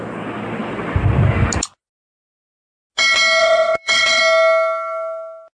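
Two bell dings about a second apart, each a ringing tone with several overtones; the second rings on and fades out. Before them there is faint background noise with a click, then a short stretch of silence.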